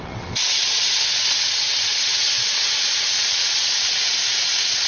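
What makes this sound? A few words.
frying food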